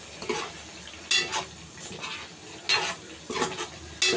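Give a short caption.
Metal ladle stirring a thick egg gravy in a steel pan, with irregular clinks and scrapes of metal on metal.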